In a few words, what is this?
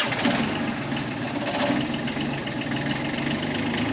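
excavator engine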